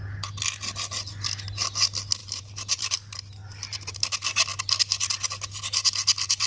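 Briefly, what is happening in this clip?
A small rusty metal rivet scraped rapidly back and forth across the face of an abrasive grinding wheel, a gritty rasping that scours the rust off by hand.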